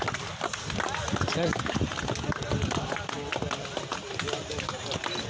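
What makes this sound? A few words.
clapping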